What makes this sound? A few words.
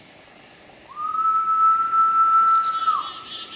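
whistle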